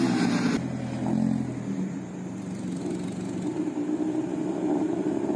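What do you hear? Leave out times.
Suzuki Jimny off-roader's engine revving hard in low gear through deep mud.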